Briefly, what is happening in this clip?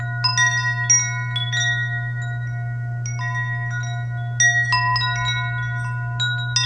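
Wind chimes ringing in irregular clusters of struck notes at a few fixed pitches that hang on, over a steady low hum.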